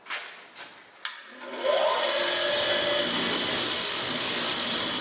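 A sharp click, then an electric bench grinder with a wire wheel starts up: its motor spins up with a rising whine and then runs steadily at full speed.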